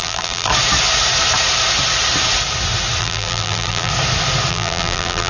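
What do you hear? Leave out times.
Diced vegetables and cherry tomatoes sizzling in olive oil in a stainless steel pot while a wooden spoon stirs them, knocking lightly against the pot a few times.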